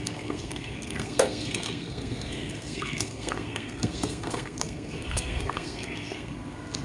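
A spatula stirring thick, creamy potato soup with sliced sausage in a cooking pot: soft wet squishing and scraping, with scattered light clicks and a sharper knock about a second in.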